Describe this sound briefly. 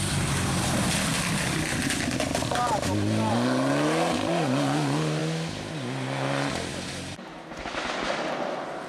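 Rally cars passing at speed one after another, their engines revving up and falling back again and again through gear changes and lifts for the bends.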